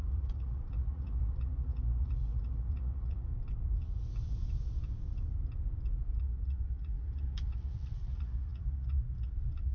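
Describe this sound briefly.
Inside the cabin of a 2018 Jeep Wrangler JL Unlimited Rubicon on the move.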